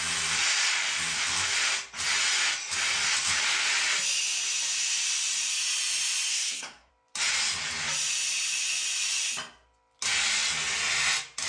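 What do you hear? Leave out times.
Compressed air blowing the water out of household plumbing through bathroom faucets: a loud, rough hiss with water spitting and sputtering out, in long spells broken by a few abrupt gaps. It is winterization blow-out, with air forced through the lines until they run dry.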